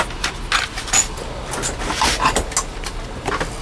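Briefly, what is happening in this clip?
Scattered light clicks and small metal clinks of tools and parts being handled on a workbench around an opened CB radio chassis.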